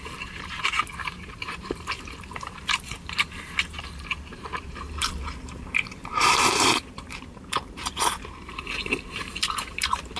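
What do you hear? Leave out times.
Close-up eating of pho: wet chewing and mouth clicks, with a few louder slurps of rice noodles.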